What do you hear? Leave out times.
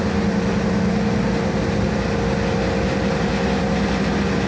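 Inside a KiHa 0 series diesel railcar.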